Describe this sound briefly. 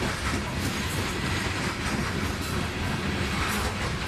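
Loaded coal hopper cars rolling past, a steady rumble with scattered sharp clicks of steel wheels on the rails.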